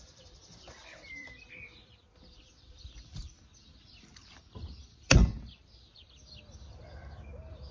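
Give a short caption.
Small birds chirping in the background.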